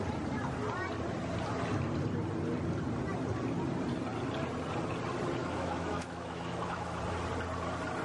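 Ride-boat ambience: a steady low hum as the attraction boat moves along, with voices mixed in.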